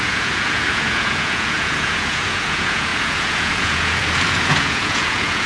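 Steady street traffic noise, with a low rumble from a passing vehicle around the middle and a brief knock about three-quarters of the way through.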